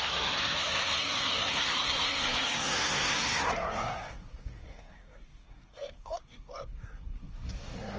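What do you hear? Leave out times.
Two-door full-size SUV doing a burnout: engine revving hard with the rear tires spinning and squealing against the pavement.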